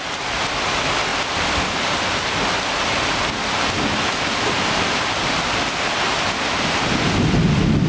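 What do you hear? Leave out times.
Steady heavy rain pattering on leaves and ground.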